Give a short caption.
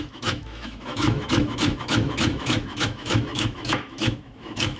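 Kitchen knife slicing a celery stalk on a wooden chopping board.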